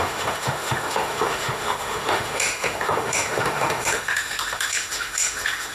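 Spoon stirring a thick sauce in a small ceramic ramekin: irregular light clinks and scrapes against the ramekin.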